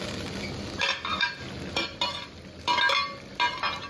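Steel ladle clinking and scraping against a steel wok in which meat slices are cooking in warm oil, with a low steady sizzle under it. About half a dozen sharp metallic knocks begin about a second in.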